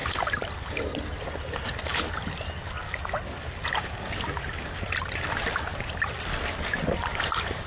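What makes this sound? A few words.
fish tank handling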